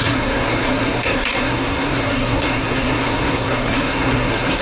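A few computer keyboard keystrokes: scattered single clicks, the loudest about one and a half seconds in, over a faint steady hum.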